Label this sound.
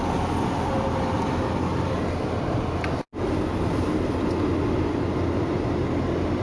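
car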